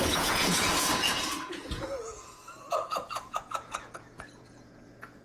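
A refrigerator door is yanked open with a loud clattering crash, then a quick run of glass clinks, about five a second, that fade away as bottles and jars rattle in the fridge.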